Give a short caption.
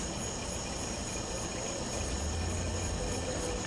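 Night-time insect chorus.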